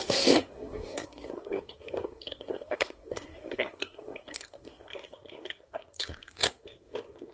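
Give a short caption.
Close-miked chewing of butter chicken and butter naan: a steady stream of small wet mouth clicks and smacks.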